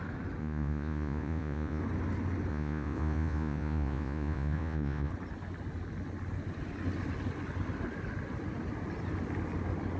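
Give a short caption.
Street traffic: cars passing one after another over a steady low rumble.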